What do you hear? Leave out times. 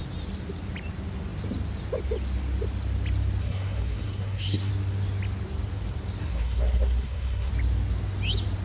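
California quail pecking birdseed off the ground close by: soft, irregular ticks and scratches over a steady low rumble, with a few faint high bird chirps.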